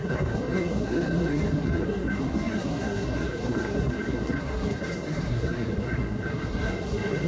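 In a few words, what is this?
passenger train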